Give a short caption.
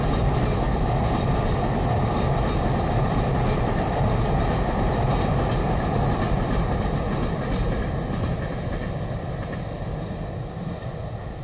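Long container freight train passing.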